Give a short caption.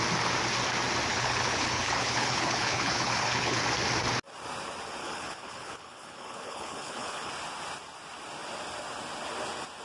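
Floodwater rushing along a street in a loud, steady rush.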